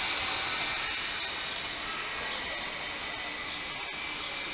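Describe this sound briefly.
An electric multiple unit, an SBB RABe 523 Stadler FLIRT, pulling away along the platform: a steady high hiss and running noise that fades as it recedes.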